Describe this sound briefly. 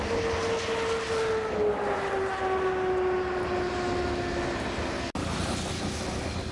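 A steady engine or motor tone over loud rumbling noise.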